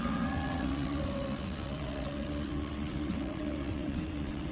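Original Prusa i3 MK3 3D printer's stepper motors whining as the print head moves, a run of short steady tones that jump from pitch to pitch with each change of move while it lays crisscross infill, over a steady low hum.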